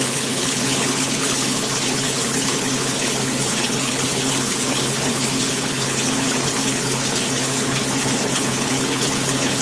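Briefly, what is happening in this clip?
Battered chicken pieces deep-frying in a wok of hot oil: a steady loud sizzle with a low hum underneath.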